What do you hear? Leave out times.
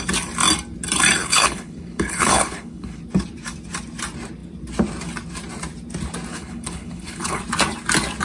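A utensil scraping and knocking against a ceramic bowl as butter is mashed and stirred into brown sugar, in uneven strokes with a few louder clacks.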